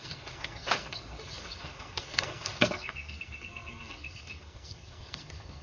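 Birds chirping in the background, with two sharp knocks of bamboo poles being handled, about half a second in and about two and a half seconds in. A thin steady whistle-like tone is held for about a second and a half near the middle.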